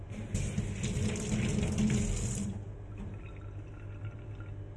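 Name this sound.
water tap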